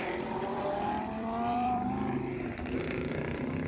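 Car engine accelerating hard as it pulls away, its pitch rising steadily for about a second midway. Near the end a lower engine rumble comes up as another vehicle approaches.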